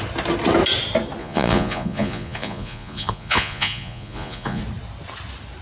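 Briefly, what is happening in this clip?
Scattered sharp clicks and knocks from household handling.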